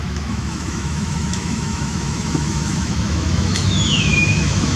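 Steady low engine hum, like a vehicle running, with a short high call sliding downward about four seconds in.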